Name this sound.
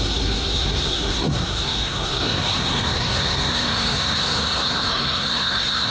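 car engine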